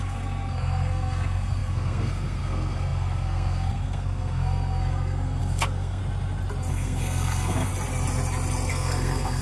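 Diesel engine idling steadily, with a single sharp click about six seconds in. About seven seconds in a steady hiss joins it as liquid starts running through the hose into the tank.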